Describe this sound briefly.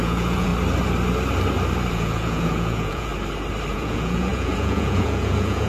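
Kubota M6040SU tractor's diesel engine running steadily as it pulls a rotavator through a flooded, muddy field.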